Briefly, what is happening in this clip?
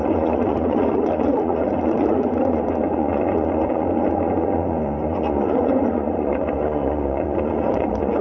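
Side-by-side UTV engine running steadily while driving along a dirt trail, heard from inside the open cab, with the drone of the drivetrain and scattered faint clicks and rattles.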